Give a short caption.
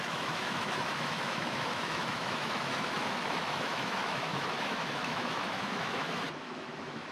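Rocky mountain creek running over stones: a steady rush of water.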